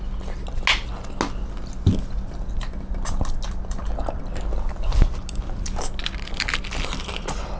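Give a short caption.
Close-up crunching and chewing of crispy hard-shell tacos: many sharp, irregular crunches as two people bite and chew.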